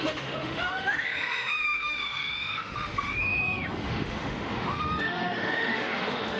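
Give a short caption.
Riders screaming on a wooden roller coaster, several voices overlapping in long high held and gliding cries, over a steady rush of wind on the microphone and the rumble of the moving train.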